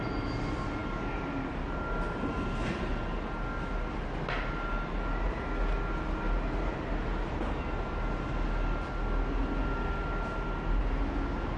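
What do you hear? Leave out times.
Steady machinery noise of a factory workshop.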